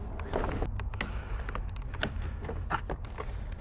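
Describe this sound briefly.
Scattered light plastic clicks and taps from handling the door handle cable's release tabs and housing inside a pickup truck door.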